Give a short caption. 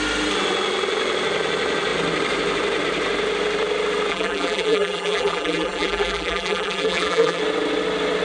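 Scheppach DP 60 710 W bench drill running with a Forstner bit boring into plywood, its gearbox noisy throughout the cut.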